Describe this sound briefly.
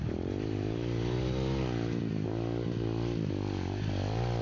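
Pit bike engines revving up and down again and again as the bikes are ridden through mud, the pitch rising and falling with each burst of throttle.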